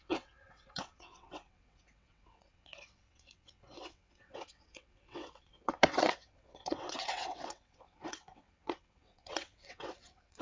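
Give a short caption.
Ice being bitten and chewed close to a clip-on microphone: a quick, irregular run of sharp, crisp crunches, with a couple of longer, noisier stretches of grinding crunch.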